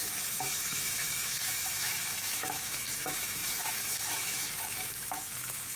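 Ginger-garlic paste sizzling in hot oil in a metal pan, with a steady hiss, while a wooden spatula stirs it, knocking against the pan a few times.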